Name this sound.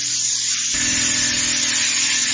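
spray can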